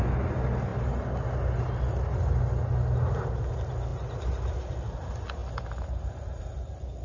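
Insects chirring steadily on one high note, over a low steady rumble.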